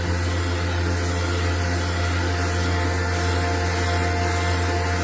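Hot air rework gun blowing steadily with a low hum and hiss, aimed at the back cover of a Samsung Galaxy A71 to soften its adhesive.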